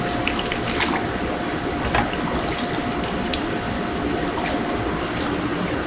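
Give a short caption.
Liquid ladled over a hanging raw duck, splashing and trickling off the skin into a tray below, with small clinks of the steel ladle, over a steady kitchen fan hum.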